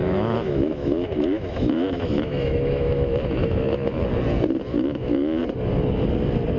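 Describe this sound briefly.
1985 Honda CR500's big single-cylinder two-stroke engine revving hard under racing load, its pitch climbing and dropping again and again as the throttle opens and closes and it shifts gears. Heard close up from a camera on the bike, with rough wind noise.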